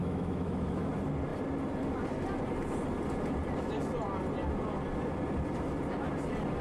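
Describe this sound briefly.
Interior sound of a 2015 Nova Bus LFS city bus under way: the diesel engine and drivetrain run steadily, the engine note shifting in pitch several times.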